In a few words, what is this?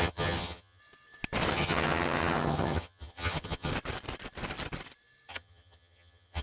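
wood lathe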